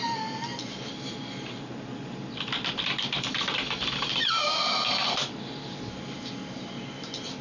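Pit bull-type dog crying in its crate: a high whine falling in pitch right at the start, then a louder, higher whine lasting about a second, about four and a half seconds in. Between the two, a quick run of sharp clicks.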